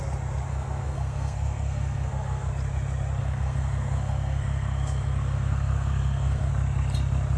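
A BMW coupe's straight-piped exhaust idling with a steady low rumble.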